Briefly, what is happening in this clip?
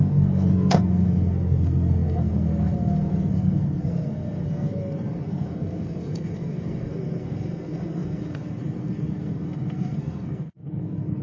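Steady low engine and road rumble heard from inside a moving bus.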